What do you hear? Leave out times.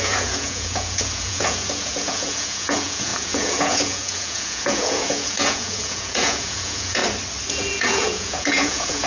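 Raw beetroot paste frying in mustard oil in a non-stick pan: a steady sizzle while a wooden spatula stirs and scrapes it, with frequent irregular clicks of the spatula on the pan.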